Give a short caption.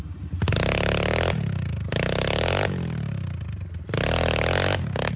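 Trail motorcycle engine revving hard in about five short bursts of throttle, dropping back briefly between each.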